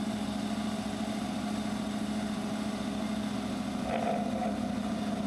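An engine idling steadily with a constant low hum. A brief higher-pitched sound rises over it about four seconds in.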